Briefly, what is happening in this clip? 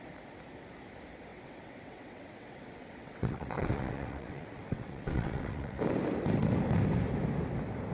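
Aerial fireworks display.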